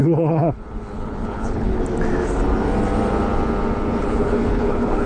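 Motor scooter engine running at a steady pace while riding, a level drone over a constant low rumble of wind and road noise.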